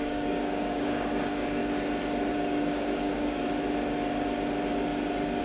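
Small electric motor running with a steady hum made up of two held tones, one low and one mid-pitched.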